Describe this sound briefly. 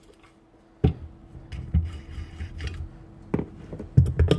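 Metal parts of a stripped-down power planer, its armature and aluminium housing pieces, being picked up and set down on a hard bench: about eight short knocks and clinks at uneven intervals, over a faint steady hum.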